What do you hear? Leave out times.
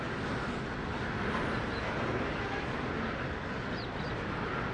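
Loaded coal hopper wagons of a long freight train rolling past: a steady rumble of steel wheels on rail with clickety-clack over the rail joints.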